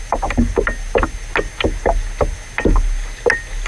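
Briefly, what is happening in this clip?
Small choppy waves slapping against the hull of a kayak.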